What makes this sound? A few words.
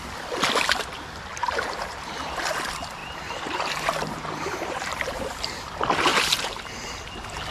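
wading water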